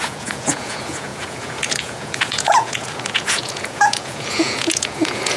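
Young puppies, about two and a half weeks old, giving a few brief high squeaks from about halfway in, among soft clicks and rustles as one mouths and nuzzles a hand.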